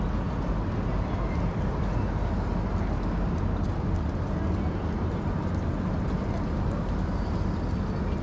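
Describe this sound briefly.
Busy city sidewalk ambience: passersby talking and street traffic, over a steady low rumble from the electric scooter rolling along.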